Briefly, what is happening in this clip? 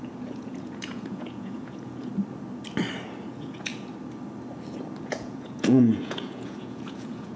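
A man chewing and smacking his lips as he eats a seafood boil of shrimp, sausage and egg, with sharp wet smacks scattered throughout.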